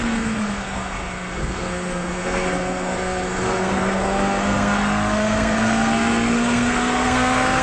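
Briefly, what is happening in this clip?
Onboard sound of a Ferrari F430 GT race car's V8 engine at high revs. It holds near top speed.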